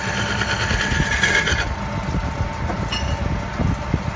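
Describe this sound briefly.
Wood lathe turning a green log while a hand-held gouge cuts it: the tool scrapes and shaves the spinning wood in uneven passes over the steady hum of the lathe's electric motor.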